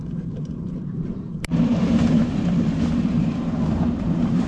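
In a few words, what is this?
pouring water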